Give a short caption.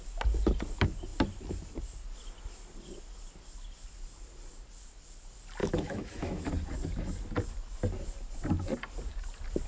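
Kayak paddle dipping and splashing in the water, with dripping and irregular sharp knocks.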